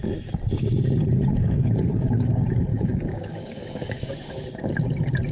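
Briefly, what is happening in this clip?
Scuba regulator breathing underwater.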